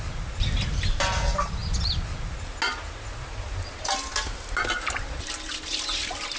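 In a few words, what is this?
water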